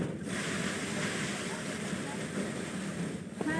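Small rice threshing machine running as bundles of rice stalks are fed into it: a steady, dense rushing noise. A voice cuts in near the end.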